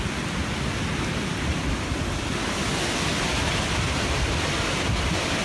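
Strong gusty wind rushing through trees, with low buffeting of the wind on the microphone; the higher rushing hiss swells in the second half.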